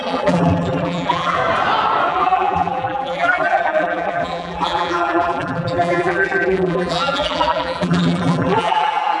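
Volleyball rally in a gymnasium: the ball is struck with sharp thuds several times, under loud shouting from players and spectators, echoing in the hall.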